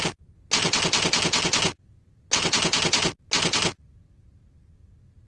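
Typing: rapid keystroke clicks in four short runs, as a line of text is typed.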